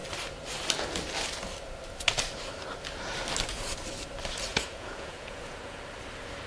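Two puppies play-wrestling on a person's legs: scuffling and rustling against clothing, with a few scattered sharp clicks.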